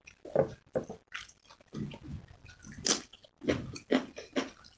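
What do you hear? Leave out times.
Soft chewing and mouth sounds of a person eating rice with palak paneer by hand: many short, irregular wet smacks and clicks, with the fingers squishing the rice and spinach curry on the plate.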